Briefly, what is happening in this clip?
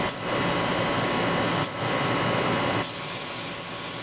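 Laser welding workstation running with a steady hum.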